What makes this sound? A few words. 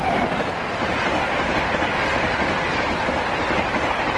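train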